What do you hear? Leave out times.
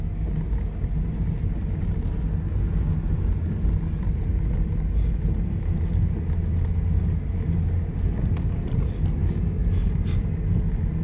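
Low, steady rumble of a car heard from inside the cabin while driving on a bumpy dirt field road: engine and tyres on the rough track.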